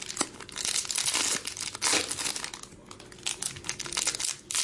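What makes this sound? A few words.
card pack wrapper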